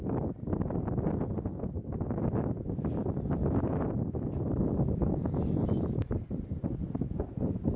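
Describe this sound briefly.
Wind blowing across the microphone, loud and gusty.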